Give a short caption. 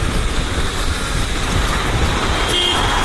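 KTM 390 Adventure's single-cylinder engine under way, its note rising and falling repeatedly with the throttle, over a steady rumble of wind and road noise.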